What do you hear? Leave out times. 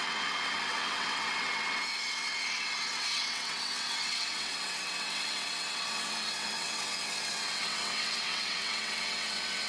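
Small benchtop table saw running and ripping a wooden board lengthwise, a steady motor whine under the sound of the blade cutting wood.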